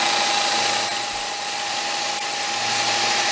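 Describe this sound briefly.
CNC milling machine's end mill cutting the rear-sight pocket into a pistol slide: a steady machining noise with a constant tone and a high hiss, shifting slightly a few times as the cut goes on.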